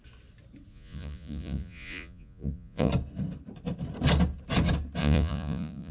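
Handling noise as a waste-tank sending unit's metal tube is fitted back into a plastic holding tank among the hoses. Quiet rubbing and rustling come first, then from about two and a half seconds in, a run of irregular knocks and clicks as the tube and fittings are pushed into place.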